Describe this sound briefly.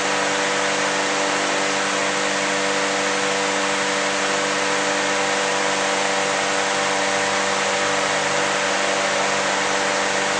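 Steady hiss with a constant electrical hum made of several fixed tones, and no other sound standing out.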